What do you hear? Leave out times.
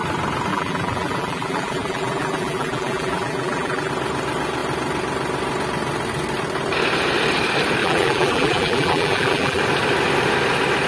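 The small motor and gears of a homemade mini tractor running steadily.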